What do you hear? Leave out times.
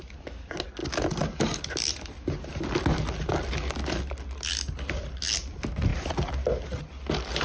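Unboxing: a cardboard shipping box opened, with tearing and a plastic packaging bag crinkling and rustling as it is handled and pulled out.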